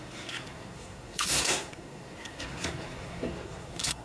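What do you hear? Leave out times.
Wet okra seeds being handled and spread over a plastic tray: a few sharp clicks and knocks.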